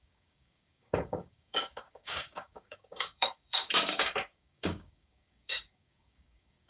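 A run of sharp clinks and knocks as a glass bottle of ale is handled, loudest about two seconds in, over roughly four and a half seconds.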